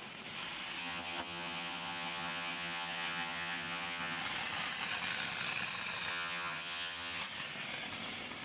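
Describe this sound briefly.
Cutting torch of a CNC plasma and flame cutting machine cutting steel plate, giving a loud, steady hiss.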